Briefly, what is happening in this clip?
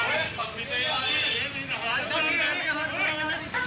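Several men arguing and shouting over one another, with street traffic behind them.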